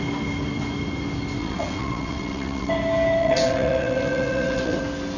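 Kawasaki C751B metro train heard from inside the car while moving along a station platform: a rumble under a steady whine from its traction motors. The whine jumps to new pitches about three seconds in and again half a second later.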